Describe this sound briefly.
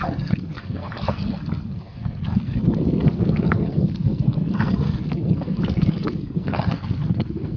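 Kayak paddle splashing and dripping in river water in short, irregular splashes, under a steady low rumble of wind buffeting the microphone.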